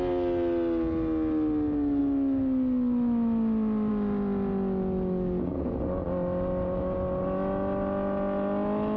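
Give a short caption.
2021 Kawasaki ZX-10R's inline-four with an SC-Project exhaust, heard on board at track speed.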